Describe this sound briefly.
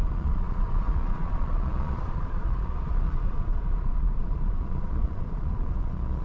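A car driving on a paved road, heard from inside the cabin.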